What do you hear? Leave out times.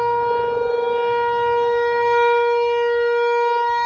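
American Signal T128 outdoor warning siren sounding a steady single tone, its loudness swelling and fading as the rotating head sweeps around: the alert signal for a tornado warning drill.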